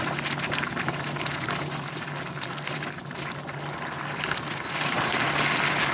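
Rice, mushrooms and water boiling hard in an uncovered Staub cast-iron cocotte, a dense sputter of small popping bubbles over a steady low hum. This is the stage of cooking pot rice where the water boils down before the heat is lowered and the lid goes on.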